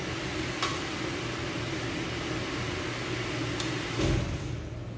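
Steady hum of room ventilation machinery, such as an air-conditioning unit or fan. A couple of faint clicks and a short low thump about four seconds in sit on top of the hum.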